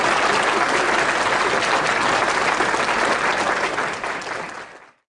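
Audience applauding steadily, fading out about four and a half seconds in.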